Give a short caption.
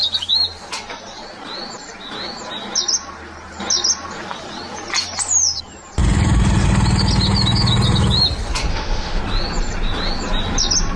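Small birds chirping and twittering in short recurring phrases.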